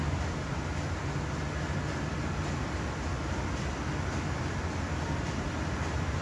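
12,740-horsepower MAN B&W two-stroke slow-speed marine diesel main engine running steadily: a deep, even drone under a broad mechanical din.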